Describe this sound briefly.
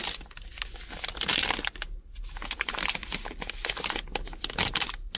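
Plastic sweet packet, a Haribo gummy bag, crinkling and crackling irregularly as it is handled close to the microphone, with a few brief pauses.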